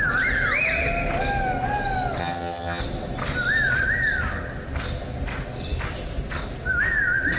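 A horse loping on arena dirt, with faint, regular hoofbeats. Three times a high, wavering whoop rings out, typical of spectators cheering a reining run.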